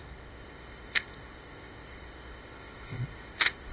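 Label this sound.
computer mouse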